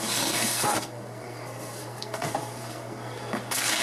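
A cardboard shoebox lid is lifted off with a short scrape, followed by a couple of light knocks. Near the end, tissue paper inside the box starts to rustle and crinkle loudly as it is pulled open.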